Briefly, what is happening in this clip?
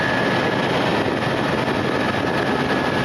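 Steady drone of a small aircraft, most likely a helicopter, heard from inside the cabin in flight: engine and airflow noise with a steady high whine running through it.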